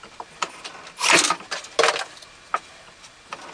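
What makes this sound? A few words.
cordless drill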